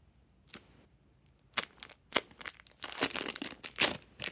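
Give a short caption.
Plastic piping bag crinkling and tearing as it is peeled open around thick red slime.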